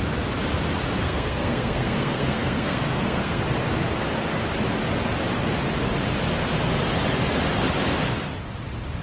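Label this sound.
waterfall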